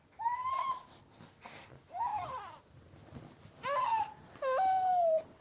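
Baby's high-pitched vocal squeals: four short cries, with a brief breathy puff between the first two. The last cry is longer and falls slowly in pitch.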